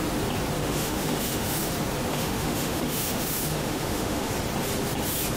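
Stylus tip scratching across an iPad's glass screen in short, irregular strokes while drawing lines, over a faint steady room hum.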